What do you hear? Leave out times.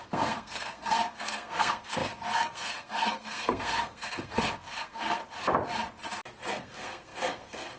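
Handsaw cutting through wood in quick, even back-and-forth strokes.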